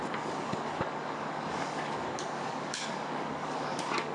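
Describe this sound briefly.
Steady background hiss with a low hum, over which a book's pages and loose papers are handled.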